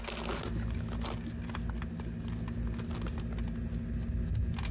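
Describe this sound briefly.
Irregular plastic and metal clicks and rattles from a VCR deck and its plastic board frame being handled and pried at to free the motherboard, a few sharper clacks among them, over a steady low hum.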